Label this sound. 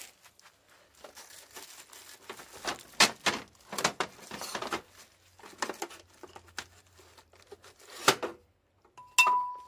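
plastic wrap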